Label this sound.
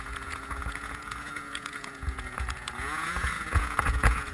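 snowmobile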